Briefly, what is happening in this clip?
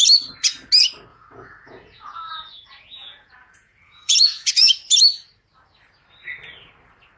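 Crimson sunbird calling.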